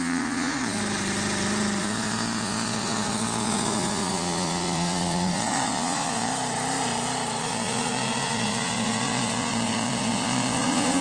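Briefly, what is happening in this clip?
Diesel pickup truck engine at full throttle, pulling a weighted sled.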